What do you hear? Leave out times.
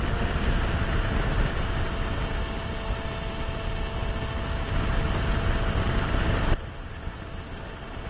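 Flight noise of a HawkSky radio-controlled electric plane, heard from its onboard camera: wind rushing over the microphone with the steady whine of the motor and propeller.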